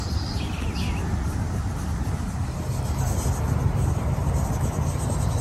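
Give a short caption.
Outdoor ambience: birds chirping now and then over a steady low rumble.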